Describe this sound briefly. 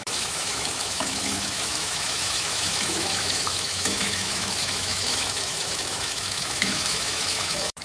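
Flour-battered chicken pieces deep-frying in hot oil in an aluminium pot.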